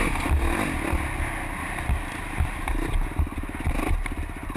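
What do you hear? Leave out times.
Dirt bike engine running as it is ridden over bare rock, heard from an onboard camera, with many knocks and thumps from the rough ride.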